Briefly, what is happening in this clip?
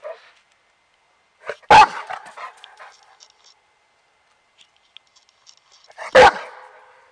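American bulldog barking.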